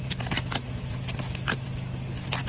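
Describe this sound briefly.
Pokémon trading cards being flipped through by hand: many small clicks and slides of card stock on card stock.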